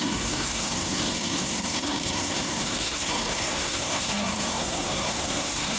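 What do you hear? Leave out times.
Home espresso machine's pump running steadily, a hum with hiss, as it pushes descaling solution through the group head into a cup.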